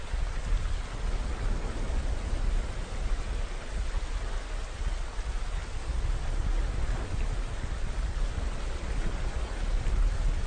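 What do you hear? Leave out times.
Steady rushing water of a waterfall pouring into a pool.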